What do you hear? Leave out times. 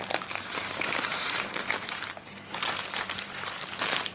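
Paper food wrappers and a plastic takeaway bag crumpling and crinkling as leftover food is wrapped up and bagged.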